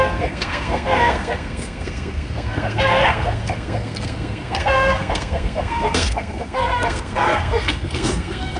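Chickens clucking in short repeated calls, with close chewing and mouth noises from eating.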